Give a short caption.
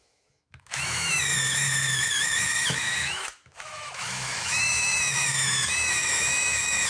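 Cordless drill with a long bit boring through a couple of inches of wood in a wall. It runs in three long spells with short pauses between, and its motor whine wavers in pitch as it cuts.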